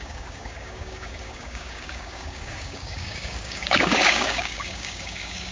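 A large koi splashing at the surface of a garden pond about three and a half seconds in, one short burst of splashing water, over a steady low trickle of pond water.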